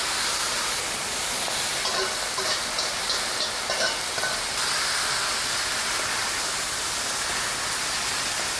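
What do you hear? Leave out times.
Pork neck and kimchi sizzling as they fry on a cast-iron sotdukkeong (cauldron-lid griddle), a steady hiss.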